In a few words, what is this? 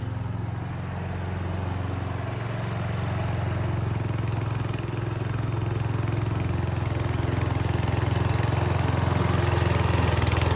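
lawn mower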